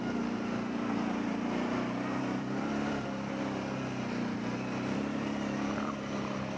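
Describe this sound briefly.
Kawasaki Brute Force 750 ATV's V-twin engine running steadily under way, its pitch rising and dipping slightly with the throttle.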